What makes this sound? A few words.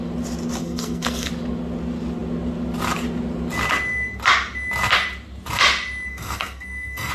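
knife chopping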